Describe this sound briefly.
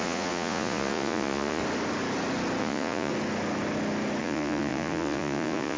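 Cummins VTA-28 V12 diesel engine of a 600 kW standby generator set, running steadily at constant governed speed.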